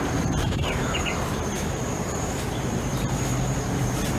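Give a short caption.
Steady high-pitched insect trilling in the garden.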